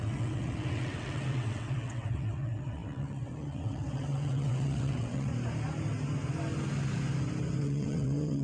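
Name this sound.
road traffic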